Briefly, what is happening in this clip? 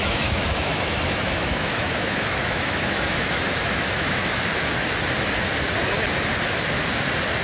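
Water rushing steadily out of a dam's open floodgates, a constant even rush.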